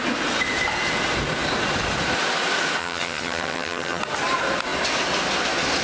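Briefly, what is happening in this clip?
Steady vehicle and traffic noise around a car.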